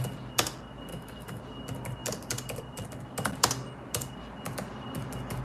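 Typing on a keyboard: irregular key clicks, a few at a time with short pauses, over a faint steady hum.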